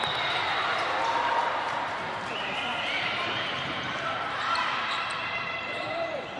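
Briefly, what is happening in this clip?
Indoor volleyball rally in a gym: a busy mix of players and spectators calling out, with a few sharp thuds of the ball being hit.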